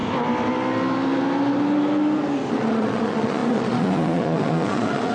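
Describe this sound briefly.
Porsche 911 RSR 2.1 Turbo's turbocharged 2.1-litre flat-six racing engine accelerating hard through the gears over several passes. Its pitch climbs and drops back at each upshift.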